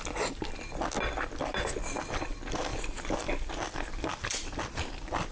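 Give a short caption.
A person biting into and chewing large pan-fried dumplings with crisp browned bottoms: a steady run of crunching bites and wet chewing clicks.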